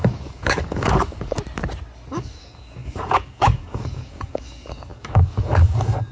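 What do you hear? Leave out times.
Handling noise: irregular knocks, taps and rubbing as the camera is moved about against a cardboard box and plastic containers.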